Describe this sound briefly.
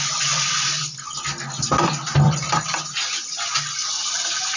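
Keema being stirred in a nonstick frying pan with a wooden spatula: a steady sizzling hiss from the hot pan.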